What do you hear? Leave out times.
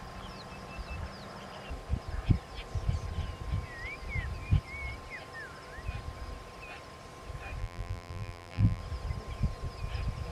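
Outdoor bush ambience.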